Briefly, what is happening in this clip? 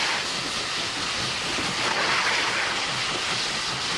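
C38 class steam locomotive hissing loudly with escaping steam.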